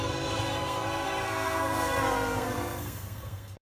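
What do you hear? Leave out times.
Locomotive air horn sounding a chord over a steady low rumble.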